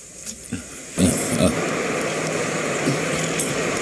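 A few faint knocks in a quiet stretch, then about a second in a sudden, steady wash of street traffic noise with a car engine running.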